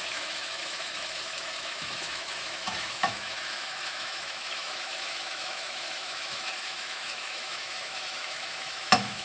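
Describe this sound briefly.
Stir-fried minced pork and vegetables sizzling steadily in a nonstick frying pan on the hob, with a few light clicks of a spatula being scooped through the pan.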